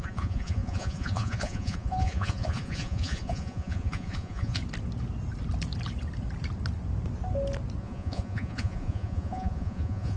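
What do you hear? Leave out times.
Schnauzer puppy splashing with its head in a plastic bowl of water: irregular small splashes, slops and drips throughout.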